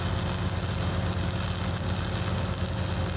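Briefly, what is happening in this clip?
Self-shielded flux-cored welding arc on 1/16-inch XLR8 wire, crackling steadily through one long continuous pass, with the engine of a Lincoln 305D engine-driven welder running underneath.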